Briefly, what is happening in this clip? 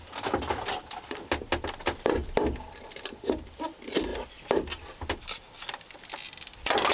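A large knife cutting and splitting a green bamboo tube: many sharp knocks of the blade striking the bamboo.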